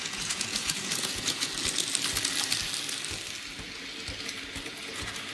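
N-scale model train running on the layout's track: a low electric motor hum with irregular light clicks of wheels over the rails.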